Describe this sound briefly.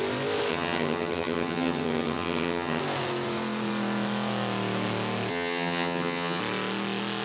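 Mud-bog truck engines running hard at high revs through a mud pit.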